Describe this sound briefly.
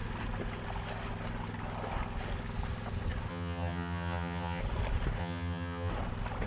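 Sea water splashing and sloshing, irregular and continuous, as a hand dip net is scooped through a dense swarm of squid at the surface. A steady low hum runs underneath.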